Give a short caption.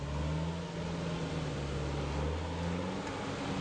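Off-road 4x4 engines revving and labouring under load in low gear, the engine note repeatedly rising and falling.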